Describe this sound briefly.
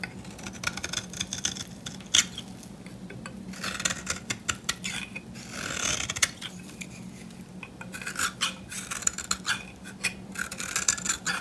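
Knife blade shaving thin curls and crumbly flakes off a bar of old Svoboda-factory soap held in the hand: quick, repeated dry scraping strokes with a few short pauses.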